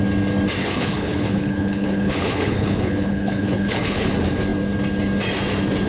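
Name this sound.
freight train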